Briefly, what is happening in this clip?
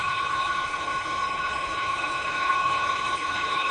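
Steady whistle at a few fixed pitches from a nitrogen flow indicator, showing nitrogen is flowing through the refrigerant lines while they are brazed, over the hiss of a brazing torch flame.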